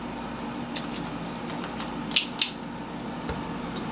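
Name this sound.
appliance hum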